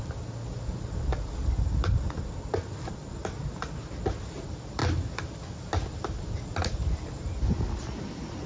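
Light, irregular taps and clicks of hands and a rolling pin working naan dough on an oiled mat, the sharpest click about five seconds in.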